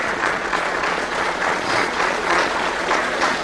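Congregation clapping and applauding steadily as a crowd.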